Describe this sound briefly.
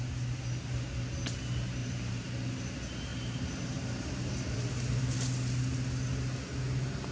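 A steady low mechanical hum, like a motor running, over a noisy outdoor background, with a few faint clicks.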